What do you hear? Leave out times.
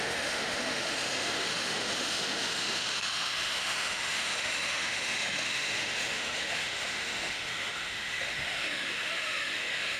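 Battery-powered Trackmaster toy train running along plastic track: a steady whir of its small geared motor with clattering from the wheels and trucks.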